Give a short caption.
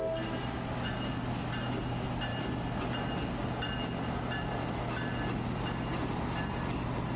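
EMD F-unit diesel locomotives rolling slowly past, their engines making a steady low drone over wheel and rail noise.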